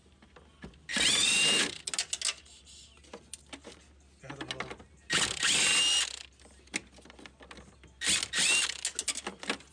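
Cordless drill with a socket on an extension, run in three short bursts of about a second each to spin out bolts in a car's engine bay. Its motor whine rises in pitch as it spins up, with small metallic clicks and clinks between the bursts.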